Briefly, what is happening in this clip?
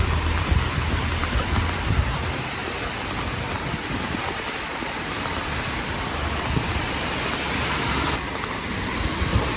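Steady rain falling, an even hiss.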